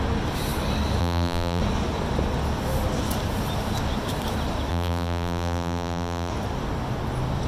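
Sneakers scuffing and tapping on asphalt during shadowboxing footwork, a few faint light steps over a steady low outdoor rumble.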